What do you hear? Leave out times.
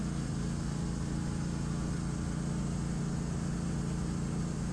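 Woodmizer LT15 Go sawmill's gasoline engine running steadily under load while its band blade saws through an oak log.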